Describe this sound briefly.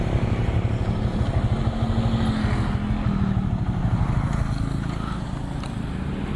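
Motorcycle engine running as the bike is ridden slowly.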